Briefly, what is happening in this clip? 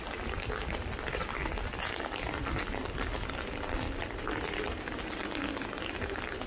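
Outdoor street ambience: scattered, irregular footsteps and clicks on wet cobblestone paving, over a steady low wind rumble on the microphone.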